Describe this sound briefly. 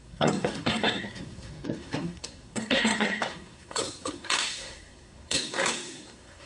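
Steel parts of a frac pump valve seat puller clanking and clinking, many separate strikes, some ringing.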